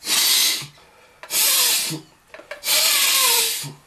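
A man breathing hard three times, each breath a loud hiss lasting under a second, in the middle of a saline nasal rinse with a neti pot.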